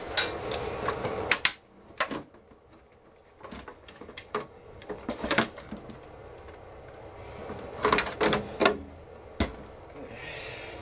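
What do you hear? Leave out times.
Knocks, bumps and clatters from handling a disassembled CRT computer monitor and its plastic housing, about eight separate impacts spread out.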